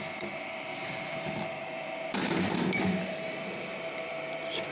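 Hand tools working at a steel roller chain's connecting link: a few small metal clicks, then one loud metal clatter lasting about half a second midway. A steady hum runs underneath.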